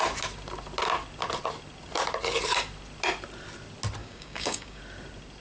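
Light plastic clicks and taps of a stamp ink pad and stamp being handled on a craft desk, about eight sharp knocks spread over several seconds with soft scuffing between them.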